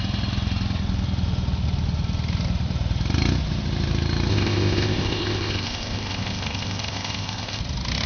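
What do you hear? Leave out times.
A column of classic Fiat 500s driving slowly past, their small air-cooled two-cylinder engines running with a steady low rumble.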